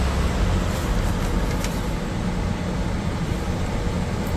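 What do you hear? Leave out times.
Ford car's engine idling steadily, heard from inside the cabin, after the car has sat unused for a month.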